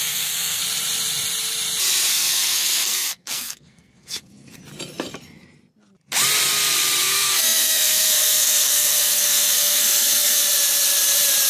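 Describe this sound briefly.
Electric hand drill boring holes through a metal sword blank with a twist bit: two long runs of the drill's steady whine.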